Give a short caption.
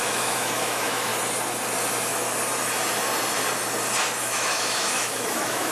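Oxy-fuel cutting torch running with a steady hiss as it cuts through rusted truck bed bolts.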